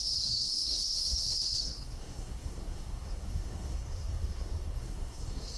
Soundscapes > Nature
Cicadas chirping in the jungle
Cicadas are chirping in the Tenorio National Park in Costa Rica. Recorded with an Olympus LS-14.
jungle, insects, crickets